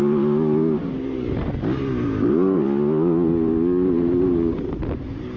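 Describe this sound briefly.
Motocross bike engine heard from on board, revving hard and dropping again over and over as the rider opens and closes the throttle and shifts gears around the track.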